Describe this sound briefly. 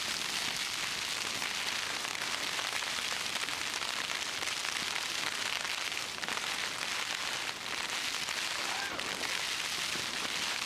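Rain falling on the fabric of a Eurohike Kent tent, heard from inside: a dense, steady hiss of many small drop hits that keeps up without a break.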